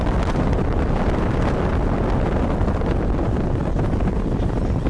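Wind buffeting the phone's microphone through an open car window while driving, with road noise underneath: a loud, steady rush with a heavy low rumble.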